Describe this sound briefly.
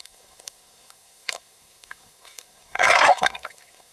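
Water sloshing around a just-released northern pike, with scattered small clicks and splashes.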